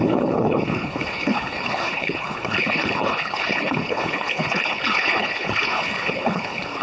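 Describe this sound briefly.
Kayak paddles splashing and dripping in calm river water beside an inflatable kayak, with wind noise on the microphone.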